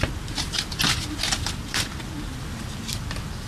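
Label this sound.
cards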